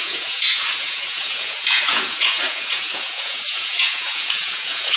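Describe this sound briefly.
Close-miked chewing of a chicken Caesar salad: crisp crunches and wet mouth clicks, about seven sharp ones scattered over a steady hiss.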